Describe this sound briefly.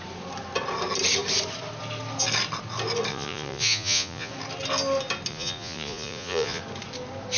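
Handheld electric ring-bending tool clamping metal rings around tomato stems.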